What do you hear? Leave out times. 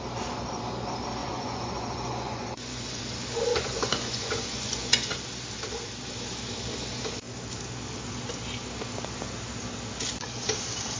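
Chopped onion sizzling in hot oil in a metal pot, with a utensil clicking and scraping against the pot as it is stirred.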